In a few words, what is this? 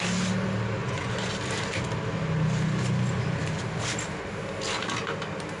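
cut-off saw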